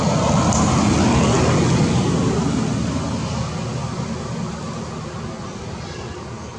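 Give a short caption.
A motor vehicle passing by.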